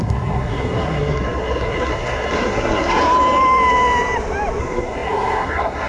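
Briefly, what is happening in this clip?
A DFS Habicht glider swooshing past low.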